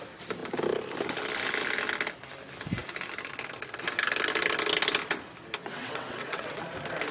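Creaking and rubbing from a 2017 Hyundai Accent's front coil spring's rubber insulator, rasping against the spring as the strut turns with the steering. It comes in several long stretches with short pauses. The dry rubber mount is the cause of the turning noise, which grease on its nubs cures.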